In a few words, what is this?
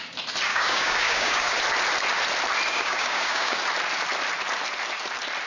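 audience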